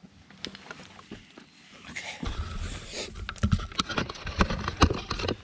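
Footsteps on a rocky path strewn with dry leaves and stones, with knocks and rubbing from a body-worn camera moving against clothing and gear. The steps and knocks get louder and come thick and fast from about two seconds in.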